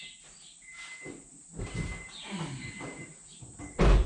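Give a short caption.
A few thumps and a short run of high beeps.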